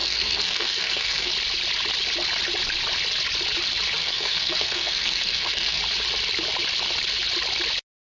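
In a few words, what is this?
water jet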